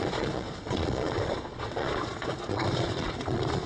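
Irregular scuffs and crunches of boots on loose rock and gravel, with clothing and backpack rustling, as a person squeezes through a tight mine passage.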